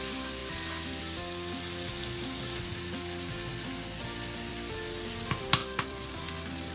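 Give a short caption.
Onions, spices and tomatoes frying and sizzling in oil in a nonstick wok while a wooden spatula stirs them. The spatula knocks sharply against the pan a few times.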